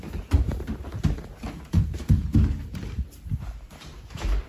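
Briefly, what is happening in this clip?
Footsteps of people running across a hardwood floor.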